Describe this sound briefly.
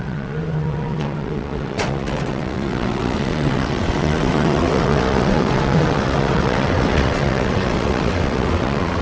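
City road traffic.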